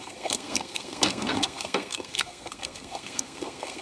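Assorted clams grilling on a wire rack over charcoal, their juices sizzling and bubbling in the shells, with many irregular sharp clicks of metal tongs against the shells and grill.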